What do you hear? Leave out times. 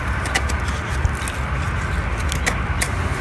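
Spring-steel blade of a Glock 78 field knife shaving curls off a dry, dead stick, a soft scraping with a few sharp clicks as the edge bites and snaps through the wood.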